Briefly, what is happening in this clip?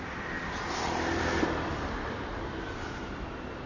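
City road traffic: a steady wash of cars passing.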